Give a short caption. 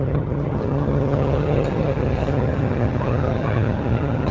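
A steady low mechanical hum with faint voices, broken by a few short, sharp clicks.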